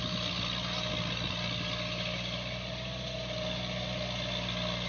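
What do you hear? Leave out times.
Engine of a tracked rice-hauling carrier loaded with rice sacks, running steadily as it crawls along.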